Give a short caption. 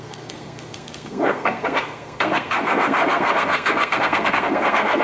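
Vinyl record being scratched by hand on a Numark PT01 Scratch portable turntable.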